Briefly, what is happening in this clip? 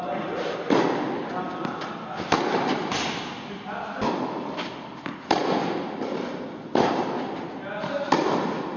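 A tennis rally on an indoor court.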